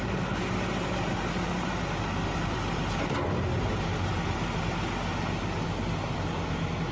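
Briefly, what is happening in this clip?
Detroit DD15 six-cylinder diesel of a Freightliner SD122 dump truck idling steadily.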